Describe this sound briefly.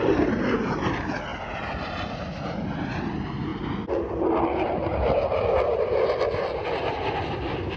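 Jet aircraft passing overhead: a loud roar that sweeps down and back up in pitch as it flies by.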